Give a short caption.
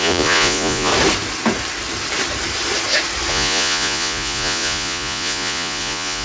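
A few sharp knocks and clatters of kitchen handling.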